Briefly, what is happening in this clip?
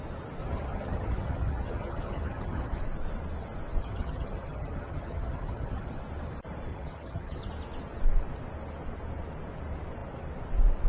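Crickets chirping in a rapid, even pulse over a steady high insect hiss, with a few short, dull low thumps now and then.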